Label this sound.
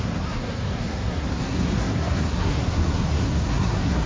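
running water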